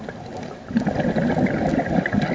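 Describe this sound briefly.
Scuba diver breathing through a regulator underwater: a short hiss on each inhale.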